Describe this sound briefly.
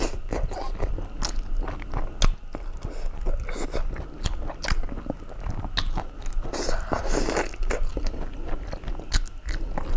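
Close-miked eating: wet chewing and lip-smacking of handfuls of rice and fish curry.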